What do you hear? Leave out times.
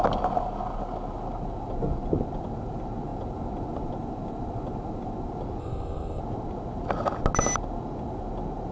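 Emergency vehicle siren wailing.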